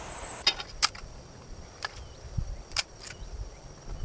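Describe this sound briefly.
Blade splitting and shaving thin sticks of kindling on driftwood.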